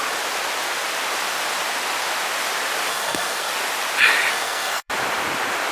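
A thrown rock landing on grassy dirt with a dull thud about three seconds in, followed a second later by a short, sharp, louder sound, over steady wind noise on the microphone. The sound cuts out for a moment near the end.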